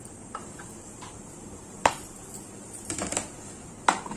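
Light kitchen handling sounds as chopped chillies are gathered into a bowl of onion and ginger: a sharp click about two seconds in, a short clatter of taps a second later, and another click near the end.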